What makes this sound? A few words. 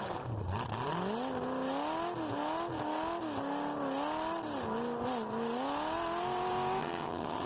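car engine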